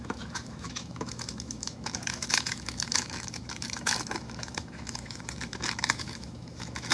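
A foil trading-card pack wrapper crinkling and tearing as it is ripped open by hand. The crackling is dense and irregular, with a louder double rip near the end.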